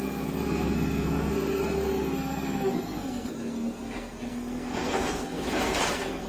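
Interior sound of an ADL Enviro 200 bus pulling away under load, its Voith automatic gearbox loud. The engine tone drops about two and a half seconds in as the gearbox changes up, a high whine falls away at the same moment, and the tone then climbs slowly again. A burst of hiss comes near the end.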